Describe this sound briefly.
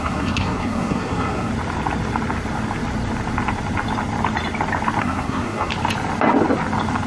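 Pot of pasta water at a rolling boil, bubbling steadily, with small clicks of kitchenware.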